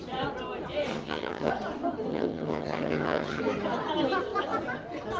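Many people talking at once, overlapping conversation of a room full of party guests.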